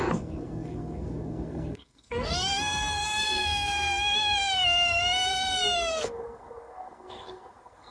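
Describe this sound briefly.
Cats meowing.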